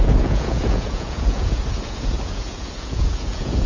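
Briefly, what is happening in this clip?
Hail and heavy rain pelting the ground in a steady hiss.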